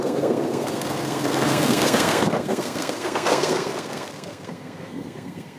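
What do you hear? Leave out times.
Two Honda CRF1000L Africa Twin motorcycles with parallel-twin engines riding past.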